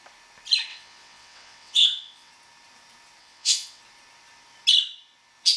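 Pet budgerigars (parakeets) giving five short, sharp chirps, spaced about a second apart.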